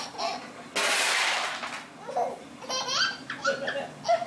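A baby laughs in short bursts, with an adult woman laughing along. About a second in there is a loud, brief rushing noise.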